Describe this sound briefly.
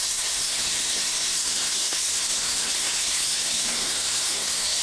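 Pork chops sizzling steadily in a frying pan on a portable gas stove, with a few sharp clicks.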